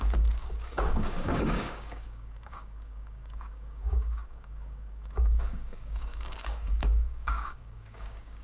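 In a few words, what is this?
card pack wrapper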